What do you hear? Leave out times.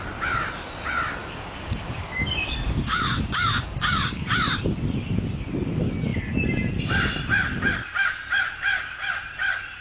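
Crows cawing in repeated runs of about five calls.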